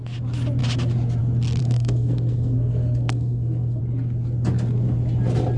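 Handling noise from a phone microphone rubbing against a fleece sweatshirt: scattered rustling and scraping, with a sharp click about three seconds in, over a steady low hum.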